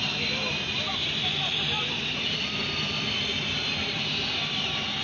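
Football stadium crowd noise: a steady din of many fans' voices while a free kick is set up.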